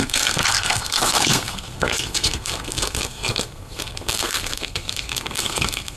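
Clear plastic bag and paper manual crinkling and rustling as they are pulled out and handled, in irregular crackles.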